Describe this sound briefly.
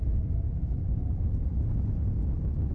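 Boeing 777 on its takeoff roll, heard inside the passenger cabin: a loud, steady low rumble of engines and wheels.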